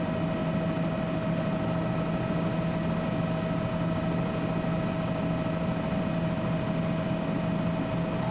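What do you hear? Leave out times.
Steady, loud engine noise of a small aircraft in flight, heard from inside the cabin, with an even hum that does not change.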